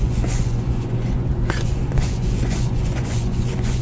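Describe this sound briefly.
2018 Heritage baseball trading cards being handled and sorted by hand: soft, irregular flicks and rustles of card stock, over a steady low hum.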